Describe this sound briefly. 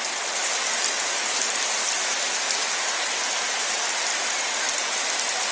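Steady rain falling, an even pattering wash with no pauses.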